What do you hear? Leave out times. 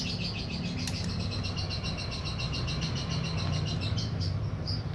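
Rapid, steady high-pitched chirping from a small animal in the background, over a low steady hum.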